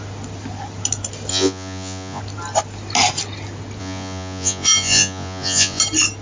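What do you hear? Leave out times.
Sounds of someone eating: scattered, irregular clicks and light clinks of a utensil on a metal bowl, with soft chewing and mouth noises, against a near-silent room.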